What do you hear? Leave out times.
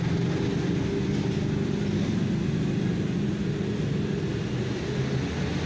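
Steady road traffic noise.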